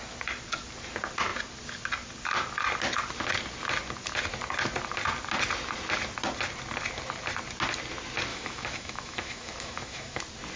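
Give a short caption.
Hand screwdriver turning small screws into the plastic case of a Uni-T UT353 sound meter, with hands handling the plastic housing: scattered faint clicks and scrapes at irregular intervals.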